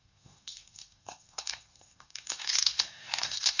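Plastic trading-card pack wrapper crinkling as it is picked up and worked open: a few scattered crackles at first, growing denser about halfway through.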